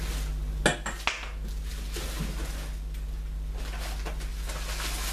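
Metal parts of a rear-door bike carrier knocking and clinking as they are handled and set down, with two sharp knocks about half a second in, followed by rustling of plastic wrapping.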